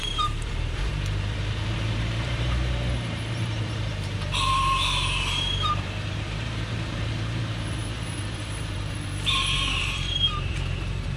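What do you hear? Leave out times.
Heavily loaded Thaco Forland diesel truck's engine running steadily as the truck crawls down a steep dirt slope.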